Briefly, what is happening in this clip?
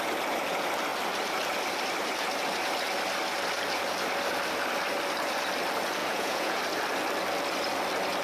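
New Holland crawler excavator's diesel engine and hydraulics running steadily. It is a constant drone with an unchanging whine over it.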